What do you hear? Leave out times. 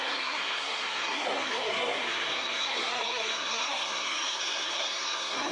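Jet noise from a MiG-29's twin Klimov RD-33 turbofans passing in flight.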